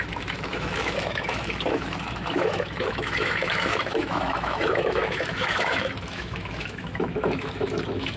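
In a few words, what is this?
pouring liquid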